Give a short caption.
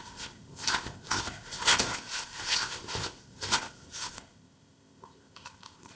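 A hand spray bottle misting frozen dumplings in a paper-lined air fryer basket, in a series of hissing sprays, some long and many short ones in quick runs.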